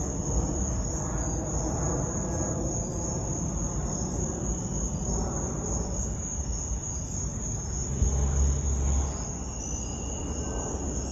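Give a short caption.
Jet airliner passing overhead, its engine rumble with a faint, slowly falling whine gradually fading.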